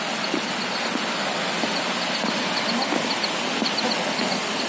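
Footsteps on a stone path at a steady walking pace, soft regular steps about every two-thirds of a second, over the steady hiss of a damp forest with faint high insect chirping.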